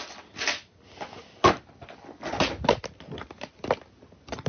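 Small plastic and paper desk items being handled and moved about: rustling, with several short, sharp clacks as things are picked up and set down.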